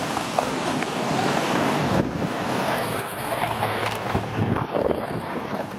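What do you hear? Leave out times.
Ford Ranger pickup driving slowly past over a loose, rocky dirt track.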